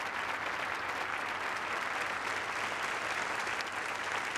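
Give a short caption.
Audience applauding steadily in a large hall, a dense wash of many hands clapping with sharper individual claps standing out.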